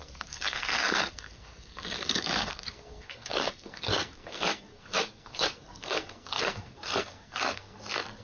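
A knife working a raw liver on a wooden board: first two long scraping, tearing strokes as the membrane is peeled away, then a steady run of short cuts, about two a second.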